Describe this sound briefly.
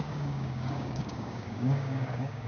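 Rally cars passing one after another at speed. Their engines rev up high and drop back repeatedly as they change gear and accelerate away.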